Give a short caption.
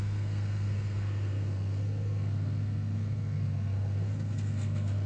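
Fendt 926 Vario tractor's six-cylinder diesel engine running steadily under load, heard as a deep, even drone inside the closed cab.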